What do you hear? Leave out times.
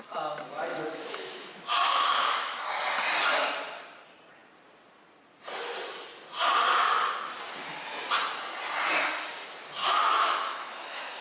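Forceful, hissing karate breathing of the Tensho kata.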